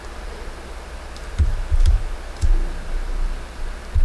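A few faint clicks of a computer mouse with soft low knocks on the desk, clustered between about one and a half and three seconds in.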